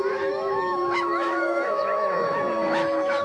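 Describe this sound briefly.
A chorus of wolves howling.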